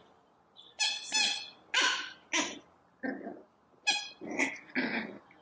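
Cavalier King Charles Spaniel puppy giving short, sharp barks and yaps in play, about ten in a row at an uneven pace.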